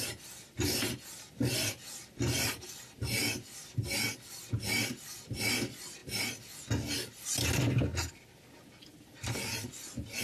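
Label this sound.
knife sharpener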